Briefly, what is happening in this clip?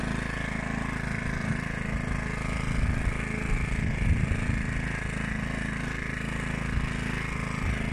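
1976 Hayterette rotary lawnmower's 3.5 hp Briggs & Stratton side-valve engine running steadily as the mower cuts grass.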